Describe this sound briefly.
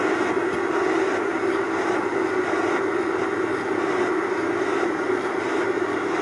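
Steady low hum over a faint background hiss, unchanging throughout, with no distinct knocks or animal sounds standing out.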